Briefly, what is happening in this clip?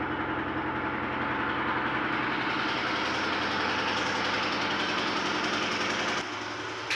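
A steady machine drone, engine-like, with a fine rapid pulse.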